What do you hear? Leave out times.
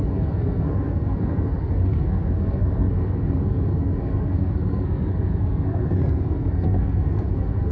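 Steady low road and engine rumble of a moving car, heard from inside the car.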